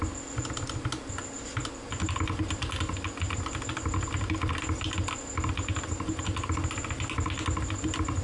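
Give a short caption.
Bauer 2 custom mechanical keyboard, with tuned Turquoise Tealios linear switches on an aluminum plate, ePBT keycaps and no foam, typed on quickly and continuously. It is a dense run of key strokes with a deep sound profile.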